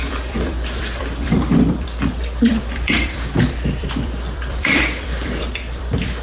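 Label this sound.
cutlery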